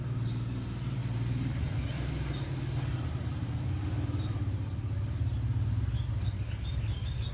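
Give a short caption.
A motor vehicle's engine running close by.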